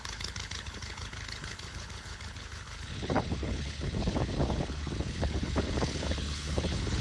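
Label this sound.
airplane engine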